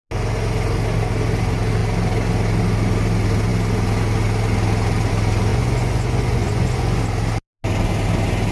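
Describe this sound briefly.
A motorboat's engine running steadily at an even speed, with a constant low hum.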